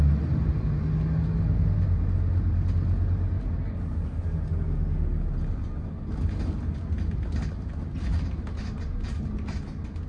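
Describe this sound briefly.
Scania N230UD double-decker bus heard from inside the saloon as it drives.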